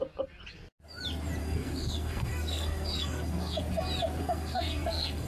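Birds chirping: a run of short, high, falling chirps about twice a second, starting about half a second in. From about three and a half seconds in, short low clucks join them.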